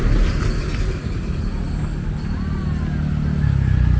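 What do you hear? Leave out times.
Motor vehicles passing on a road.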